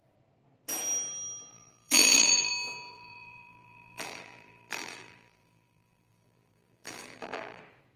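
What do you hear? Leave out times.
1953 Williams Grand Champion electromechanical pinball machine in play.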